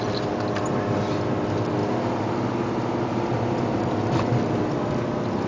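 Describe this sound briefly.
Isuzu Giga dump truck's diesel engine running steadily as it drives along a gravel road.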